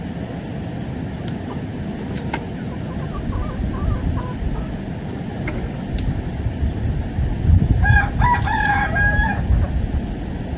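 A rooster crows once, about seven and a half seconds in: a single drawn-out call lasting about a second and a half. A couple of light clicks come earlier, about two seconds in.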